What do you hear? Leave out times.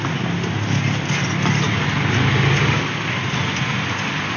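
Steady road traffic noise from a busy street, cars and motorbikes going by.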